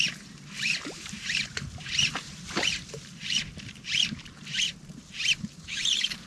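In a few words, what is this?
fly line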